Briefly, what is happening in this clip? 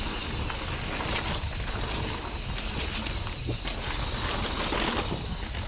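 Mountain bike riding downhill on a dirt trail: loud, steady wind rush on the microphone over the rattle of the bike, with scattered clicks and knocks.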